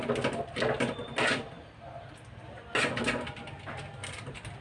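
A spoon scraping and knocking in a pan as thick cheese sauce is stirred, then a short run of mechanical clicking about three seconds in as black pepper is ground over the sauce.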